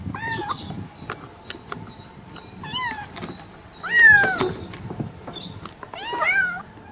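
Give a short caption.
A litter of young kittens meowing over and over, several at once: short, high mews that mostly fall in pitch.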